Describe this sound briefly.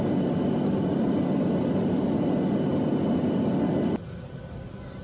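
Jet airliner engine and airflow noise heard inside the cabin at a window seat over the wing of a Boeing 737 in flight: a loud, even, deep noise.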